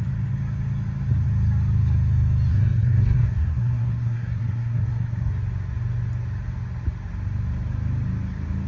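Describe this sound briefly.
A steady low mechanical rumble, heard inside a parked car's cabin while it supercharges.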